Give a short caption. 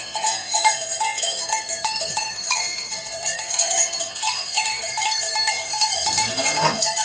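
Many cowbells on grazing cattle clanking continuously and unevenly as the cows move.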